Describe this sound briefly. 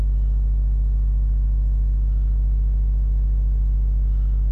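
Steady low electrical hum with a stack of steady tones, running at an even level underneath the recording.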